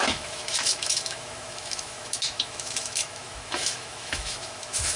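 Scattered light clicks and crackles of plastic and paper being handled: bubble wrap, parchment paper and a silicone soap mold moved about on a metal baking tray.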